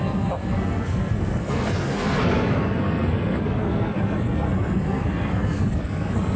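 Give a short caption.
Naval gunfire.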